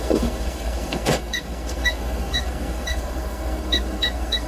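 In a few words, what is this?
air fryer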